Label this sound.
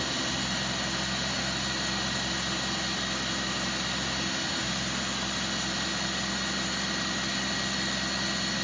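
blender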